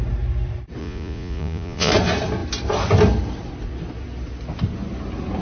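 Oven door being opened and a metal baking sheet slid onto the oven rack: a sudden clatter about one and a half seconds in, then scraping and a few knocks and clicks.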